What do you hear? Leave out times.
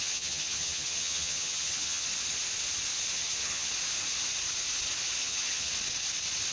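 Steady, loud, high hiss of wind rushing over a motorcycle-mounted camera at road speed, with no engine note showing through.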